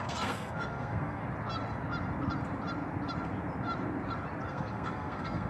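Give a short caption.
A flock of geese honking, many short calls repeated throughout, over a steady outdoor hiss.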